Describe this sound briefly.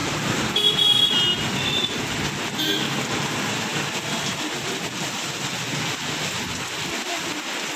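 Steady rain falling on a wet road, with vehicles passing now and then.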